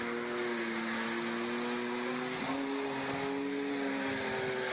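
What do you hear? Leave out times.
Snowmobile engine running hard under load.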